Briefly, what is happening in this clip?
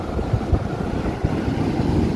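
Surf breaking offshore and washing up a sandy beach, with wind buffeting the microphone.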